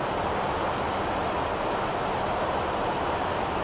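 Steady rushing noise of an airliner's engines and airflow heard inside the flight deck while descending to land.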